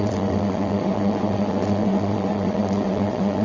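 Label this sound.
leaves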